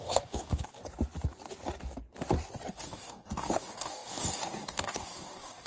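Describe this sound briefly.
A cardboard trading-card box being opened by hand, its top flap pried up and folded back. Irregular knocks, scrapes and rustles of the cardboard against fingers and the table.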